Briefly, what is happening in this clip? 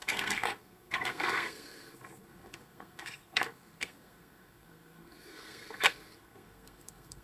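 Handling noise: scattered light clicks, taps and rubbing from a phone being held and moved and a stripped USB cable being shifted on a table.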